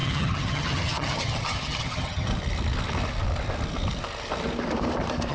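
Mountain bike rolling fast down a dirt singletrack: tyres rumbling over the ground, with the bike rattling and knocking over bumps.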